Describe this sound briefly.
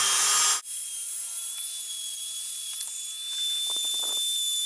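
Dremel rotary tool running at speed with a steady high-pitched whine. Its bit is touched briefly to the steel muzzle brake a couple of times, grinding off the finish to look for a hidden pin.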